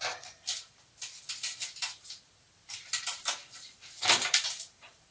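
Cockatiel tapping its beak against a hard surface in quick runs of taps, about four runs, with the loudest near the end.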